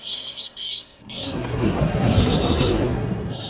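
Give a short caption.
Birds chirping in repeated clusters of short high notes.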